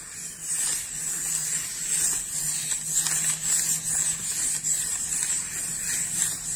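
A soft 10B graphite pencil scratching across paper in continuous looping strokes: a hissy scraping that swells and fades as the strokes go, over a faint steady low hum.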